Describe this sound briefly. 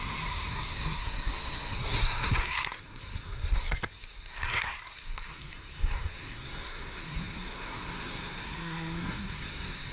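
Kawasaki stand-up jet ski's engine running at speed, its pitch rising and falling with the throttle, over rushing spray and wind.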